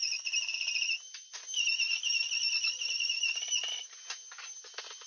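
Oscillating multi-tool cutting plasterboard: a high-pitched whine, steady in pitch, with scraping and crackling as the blade works through the board. It drops away briefly about a second in and again around three and a half seconds in.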